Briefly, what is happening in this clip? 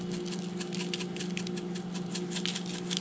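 Dried parsley flakes shaken from a spice jar onto the fish fillet: rapid light ticks and taps, over a steady low hum.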